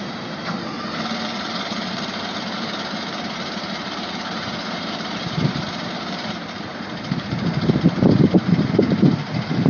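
Work truck's engine idling steadily. From about seven seconds in, irregular low, gusty bursts rise above it and become the loudest sound.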